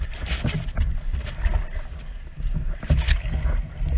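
River water sloshing and splashing around a canoe, with irregular knocks and a heavy low rumble on the camera.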